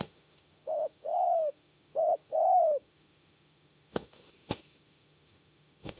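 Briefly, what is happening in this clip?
Spotted dove cooing: a long run of short, mellow coos in clustered phrases with brief pauses between them.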